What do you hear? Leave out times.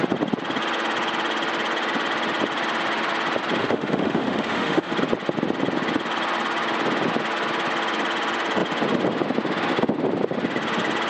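Helicopter engine and rotor running in flight: a dense, steady drone with a few brief dips in level.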